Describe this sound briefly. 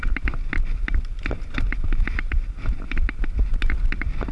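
Mountain bike descending a rough dirt trail at speed: wind buffets the chest-mounted camera's microphone with a constant low rumble, over a dense, continuous clatter of the bike rattling over rocks and roots.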